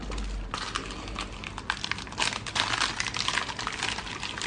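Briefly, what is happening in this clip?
Foil-backed sheets of rubber bicycle puncture patches being handled, crinkling and crackling irregularly.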